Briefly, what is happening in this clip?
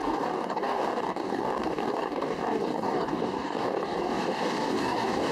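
Jeepney engine running and road noise, heard from aboard as it drives along: a steady, unbroken rumble with small clicks and rattles.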